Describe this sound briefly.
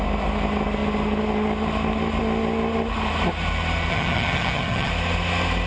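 Race car engine running hard, heard onboard an open-cockpit car.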